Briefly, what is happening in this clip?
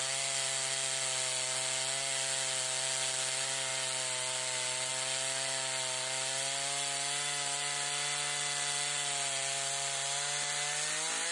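Husqvarna 480 CD two-stroke chainsaw running under load as its bar cuts deep into a large hard beech log.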